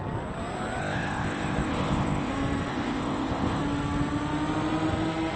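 Bixler 3 RC plane's electric motor and propeller whining over steady wind rush on the onboard microphone. The motor's pitch picks up about half a second in and keeps climbing slowly as the motor speeds up.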